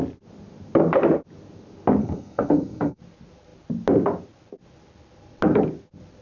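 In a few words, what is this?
pool balls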